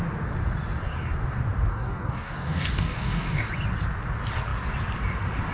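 A chorus of crickets trilling, a steady high-pitched tone that never breaks, over a low rumble.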